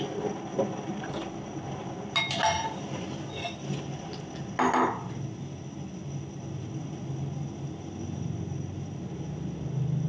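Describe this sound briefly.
Spatula stirring a coconut-milk agar mixture in an aluminium wok and knocking against the metal.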